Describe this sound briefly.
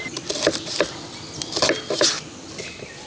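Kitchen knife chopping raw green banana on a wooden cutting board: a few sharp chops at uneven intervals.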